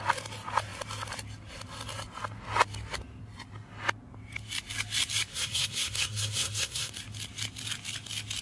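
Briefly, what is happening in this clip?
Plastic toy knife sawing and scraping through a velcro-joined plastic toy vegetable on a plastic cutting board, with clicks of plastic on plastic.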